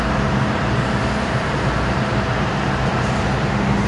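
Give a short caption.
MTR Island Line M-Train heard from inside the car.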